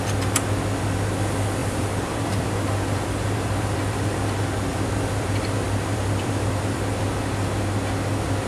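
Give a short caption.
Steady fan or air-conditioning hum with a low drone. A few faint clicks come from small screws being fitted by hand into the instrument's metal magnet gripper.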